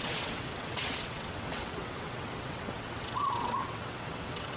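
Steady insect chorus of crickets, two unbroken high-pitched tones. A faint click about a second in, and a short bird call around three and a half seconds in.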